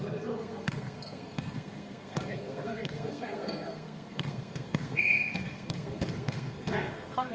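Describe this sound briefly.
A volleyball thudding on the floor and against hands at irregular intervals in a large sports hall, with players' voices murmuring underneath.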